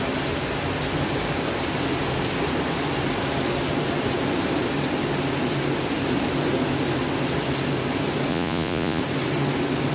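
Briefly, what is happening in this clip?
Heavy rain pouring down steadily, an unbroken hiss of downpour.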